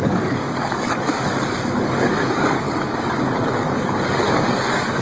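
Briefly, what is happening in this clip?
Steady wind noise on the microphone over water rushing and splashing against a sportfishing boat's hull, where a hooked striped marlin is held alongside.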